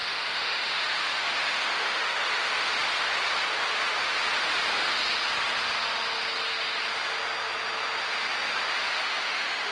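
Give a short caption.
Motor and propeller of a Top RC GeeBee R3R model racer in flight, heard from its onboard camera amid heavy wind rush. The whine steps up and down in pitch with throttle changes.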